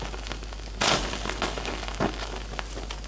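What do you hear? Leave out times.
Manganese heptoxide, made from potassium permanganate and concentrated sulfuric acid, setting added ethanol alight: sharp pops as the alcohol is oxidised at once.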